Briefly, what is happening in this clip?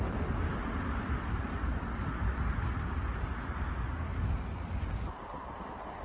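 Wind rushing over the microphone of a moving bicycle.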